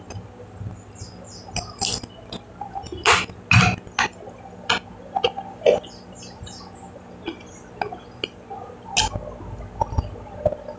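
Close-up chewing and wet mouth smacks of boiled chicken and rice eaten by hand, with scattered sharp clicks, the loudest about three and a half seconds in, and light clinks against a glass plate.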